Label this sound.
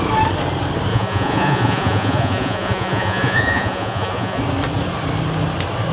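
voices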